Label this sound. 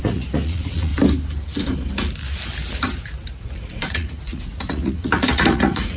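circlip pliers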